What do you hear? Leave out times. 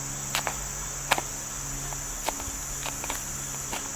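Steady high-pitched insect chorus, with scattered small clicks and scrapes of a knife cutting wild turkey breast meat away from the breastbone. A faint low hum comes and goes underneath.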